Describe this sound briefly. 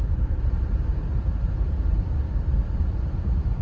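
A vehicle driving along a winding road, heard from inside the cabin: a steady low rumble of tyres and engine.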